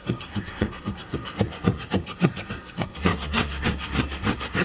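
Fast back-and-forth hand scraping on a wooden stair, about four strokes a second, working off old paint softened by paint stripper.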